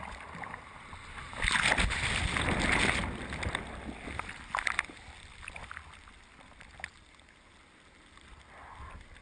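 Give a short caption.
Sea water sloshing and splashing over the front of a bodyboard as it is paddled out through surf, with several louder rushes where broken waves wash over the board.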